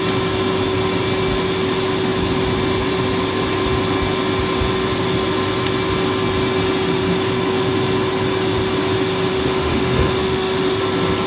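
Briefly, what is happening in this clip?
A steady machine hum and hiss with one constant mid-pitched tone, and a few soft low knocks.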